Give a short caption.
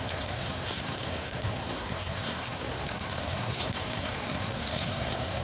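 Fish steaks shallow-frying in hot oil in a pan: a steady sizzle with fine crackling pops throughout.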